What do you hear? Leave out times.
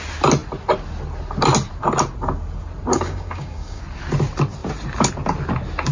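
Scattered light metal clicks and taps from a spanner being worked on the headstock spindle fitting of a Parkside wood lathe, tightening it up, over a low steady hum.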